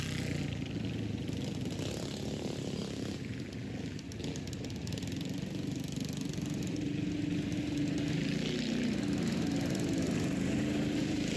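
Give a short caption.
Mini bike engines.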